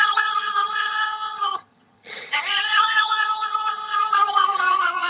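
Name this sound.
cat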